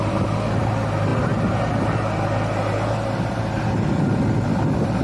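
Diesel engines of a farm tractor and a backhoe loader running steadily at idle, a constant low hum with engine noise over it.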